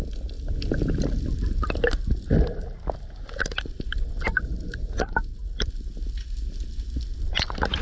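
Underwater sound through a camera housing: a steady, muffled low rumble of moving water, with scattered sharp clicks and knocks every second or so.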